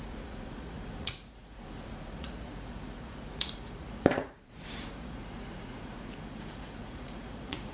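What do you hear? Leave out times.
Sharp clicks and taps of small hand tools and parts being worked on an RC touring car's front axle during disassembly, about six in all.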